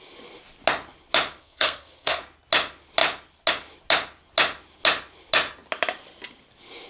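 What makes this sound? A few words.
hammer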